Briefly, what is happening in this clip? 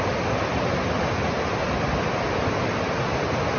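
Rapids of a fast river rushing over rocks: a steady, dense rush of white water.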